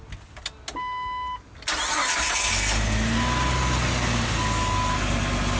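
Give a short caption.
1999 Jeep Wrangler's engine cranking briefly, catching and settling into a steady idle, after a few knocks of handling.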